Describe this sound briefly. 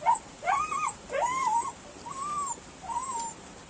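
Dog whining.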